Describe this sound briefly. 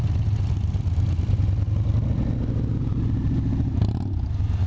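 A column of motorcycles riding past one after another, their engines running and revving.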